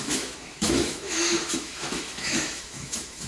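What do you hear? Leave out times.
Bare feet thudding on a folding gym mat and floor as children run and leap.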